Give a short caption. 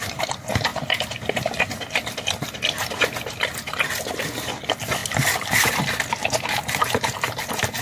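A dog eating soft, wet food out of a plastic tub at close range: continual irregular wet smacking, chewing and licking.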